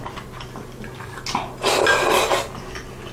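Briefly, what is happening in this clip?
Mukbang eating sounds: a wooden spoon and chopsticks clinking and scraping in a yellow aluminium ramen pot, with many small clicks and a few sharper knocks.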